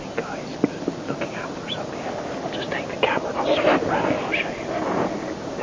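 A man's low, breathy voice close to the microphone, with no clear words. A small knock comes under a second in.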